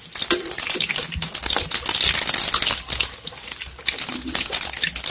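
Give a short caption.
Pork-and-grated-potato balls deep-frying in a wok of hot oil, the oil sizzling with a dense, irregular crackle and sputter.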